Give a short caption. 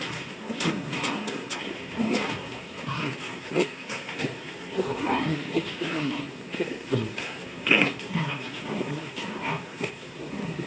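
A pen of piglets grunting in many short, irregular calls.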